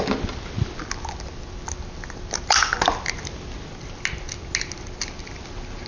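Eggshell cracking and crunching as a raw egg is broken open and pulled apart by hand, a series of small sharp clicks with the loudest crack about two and a half seconds in.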